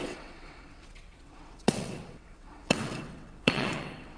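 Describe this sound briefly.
Kezwan (terebinth) berries being pounded and worked into paste on a grinding stone.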